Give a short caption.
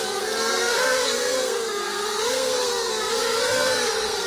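Mini FPV quadcopter's electric motors and propellers whining in flight, heard close from the onboard camera. The steady whine wavers up and down in pitch as the throttle changes.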